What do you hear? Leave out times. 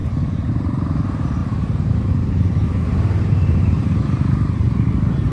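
Yamaha R15 single-cylinder sport bike engine pulling away from a standstill and accelerating.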